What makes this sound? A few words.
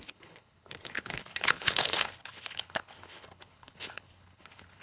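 packaging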